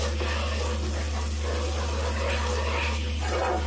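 Wooden spatula stirring a thickening flour-and-broth sauce in a nonstick skillet, with a faint sizzle from the pan, over a steady low hum.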